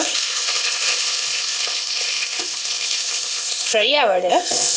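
Sliced onions sizzling in hot coconut oil as they are added to the pot: a steady frying hiss.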